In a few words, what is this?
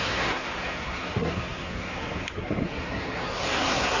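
boat engine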